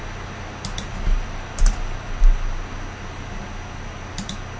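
Computer mouse clicking: four quick double ticks a second or so apart, as curves are picked in CAM software. Soft low thumps fall between the clicks, over a faint steady hum.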